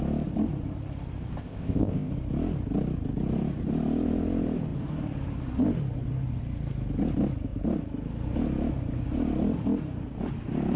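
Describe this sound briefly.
Yamaha YZ250F four-stroke single-cylinder dirt-bike engine revving up and dropping back again and again as it rides at low speed over rough ground, with clattering knocks throughout.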